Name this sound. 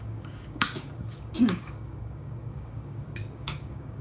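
fork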